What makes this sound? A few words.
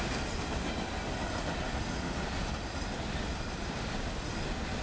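freight train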